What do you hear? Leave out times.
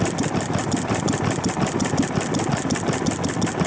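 Old single-cylinder stationary farm engine (hatsudōki) running at a steady speed with a rapid, even clatter of firing strokes. It is a sick, badly maintained engine.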